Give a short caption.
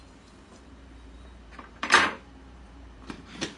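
Kitchen handling sounds.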